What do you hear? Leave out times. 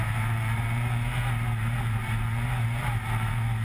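Lynx Rave RE 600 snowmobile's two-stroke twin engine running hard at speed. It is loud and steady, with its pitch wavering up and down as the throttle changes.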